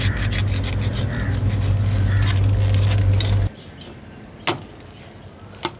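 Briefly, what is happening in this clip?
Mechanical sounds.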